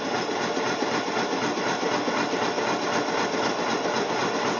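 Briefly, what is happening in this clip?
5-inch gauge GWR 14XX model steam locomotive running steadily in reverse gear on compressed air, its wheels turning on a rolling road. Its rapid beat is a little uneven in reverse.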